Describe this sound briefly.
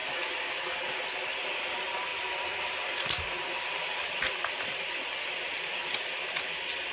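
Steady hiss of heavy rain.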